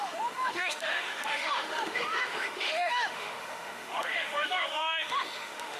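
High-pitched shouting and calling from several young players and people on the sideline across an open soccer field, the calls overlapping and coming thickest about two-thirds of the way through. There is a sharp knock right at the start.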